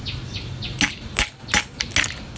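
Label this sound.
hammer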